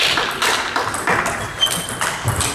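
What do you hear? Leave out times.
Celluloid/plastic table tennis balls clicking off tables and bats: many short, sharp, irregular clicks from play in a large hall.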